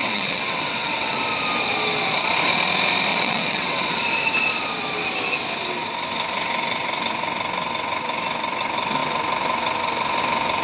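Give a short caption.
Detroit Diesel Series 50 engine of a 1996 Nova Bus RTS transit bus idling while the bus stands still, under a steady high whine. A few sliding tones rise and fall over it.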